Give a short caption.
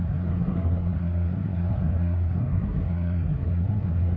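Engine of a small passenger ferry under way, a loud, steady, deep drone heard inside the cabin.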